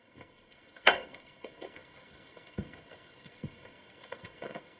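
A door clacks sharply about a second in as it is pushed open. Scattered soft knocks and small clicks follow: footsteps and a handheld device being handled.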